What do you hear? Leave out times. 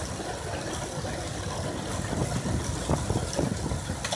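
Vintage threshing machine running at work, a steady, dense mechanical rattle and clatter from its moving parts and straw blower as sheaves are fed in.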